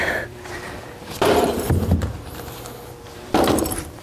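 Cracked window glass bonded to 3M security film crunching and rattling under two blows, about one and a half seconds in and again past three and a half seconds; the film holds the broken glass in the frame.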